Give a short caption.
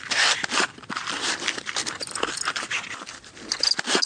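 Cardboard matchbox drawer being slid open: a dry, irregular scraping and rustling of rough cardboard in many short strokes, with a couple of brief high squeaky scrapes a little before the drawer is fully open.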